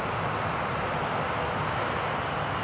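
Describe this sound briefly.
Steady freeway traffic noise from heavy, slow-moving interstate traffic, its level jumping up or down abruptly several times.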